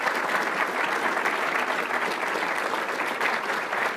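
Auditorium audience applauding steadily, a dense patter of many hands clapping.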